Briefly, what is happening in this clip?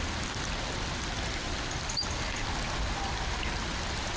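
Steady rain falling on the marsh, heard as an even low rushing on the webcam's outdoor microphone.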